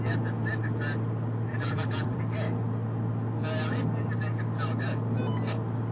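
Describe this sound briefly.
Steady low drone of a car cruising on the highway, heard from inside the cabin.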